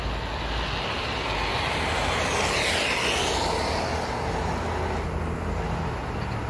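Electric kick scooter riding past close by, about three seconds in: its motor whine and tyre noise swell, then fall in pitch as it goes by, over a steady low rumble.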